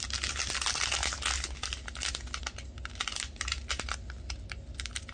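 Clear plastic zip bags of square diamond-painting drills crinkling and rustling as they are handled and shuffled through by hand, with many small irregular crackles and clicks.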